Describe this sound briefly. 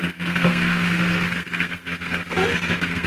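A faint, steady motor hum.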